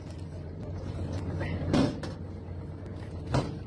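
Steady low hum of the fishing vessel's machinery, with two knocks about a second and a half apart, the louder one about two seconds in.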